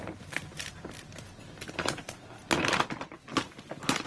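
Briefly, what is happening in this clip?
A cat crunching dry kibble from a ceramic bowl.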